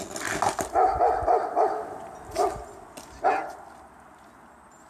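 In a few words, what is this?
dog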